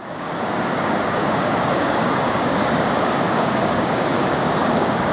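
Ocean surf breaking and washing in as a steady rush, fading in at the start and dropping away just before the end.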